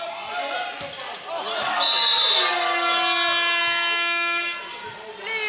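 Voices shouting and cheering in a large echoing sports hall. About one and a half seconds in, a horn gives one long blast of nearly three seconds; its pitch slides down at first and then holds steady.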